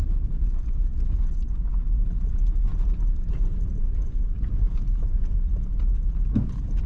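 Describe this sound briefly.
Car driving on a rough unpaved track, heard inside the cabin: a steady low rumble of tyres and engine with faint scattered ticks.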